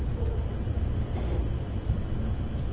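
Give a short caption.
A few faint, irregularly spaced clicks from a computer mouse and keyboard being worked, over a low steady room hum.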